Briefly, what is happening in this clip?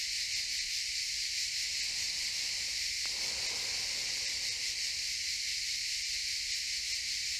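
Cicadas buzzing in a steady, high-pitched chorus that never breaks.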